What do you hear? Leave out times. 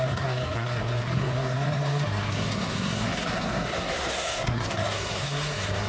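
500 cc kart cross engine running hard under racing load, its pitch rising and falling with throttle and gear changes.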